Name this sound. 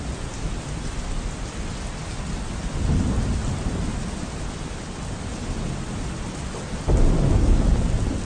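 thunderstorm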